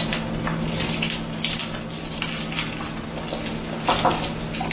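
Scattered light clicks and taps of a glass jar and spoon being handled on a countertop, over a steady low hum.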